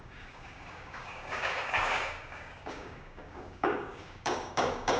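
A series of scraping noises and knocks, ending in three sharp bangs in quick succession near the end.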